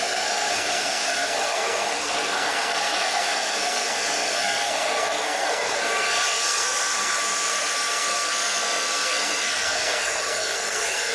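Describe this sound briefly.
Hand-held hair dryer blowing steadily, a continuous rush of air with a thin steady whine.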